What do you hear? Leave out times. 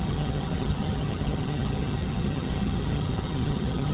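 Mazak Quick Turn Universal 200MY CNC lathe running with its spindle turning the round stock while the turning tool cuts the outside diameter.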